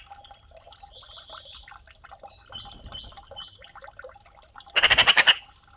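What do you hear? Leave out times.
Eurasian magpies with trickling, dripping water and small high chirps.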